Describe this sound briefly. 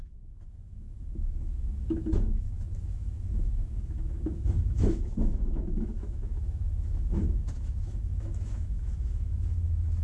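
Scattered knocks and clunks of junk being lifted out of and dropped from a pickup's bed, over a steady low rumble.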